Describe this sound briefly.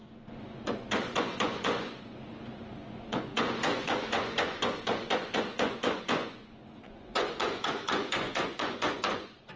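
A hammer rapidly tapping a sheet-steel repair patch on a 1942 Cadillac Fleetwood door, folding the patch's edge round the door's edge.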